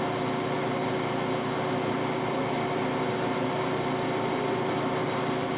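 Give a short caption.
Fortune V-Turn 36 CNC lathe running through turning cuts, its spindle spinning a chucked part while the turret tooling machines it. A steady machine hum with several fixed tones over a hiss, unchanging throughout.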